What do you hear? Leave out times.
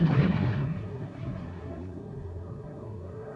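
Anti-aircraft flak explosions: a dense rumbling barrage with several sharper blasts, over the drone of aircraft engines.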